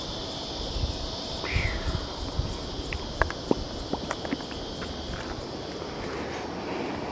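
Footsteps on a path, as irregular small clicks and scuffs, over a steady high drone of insects.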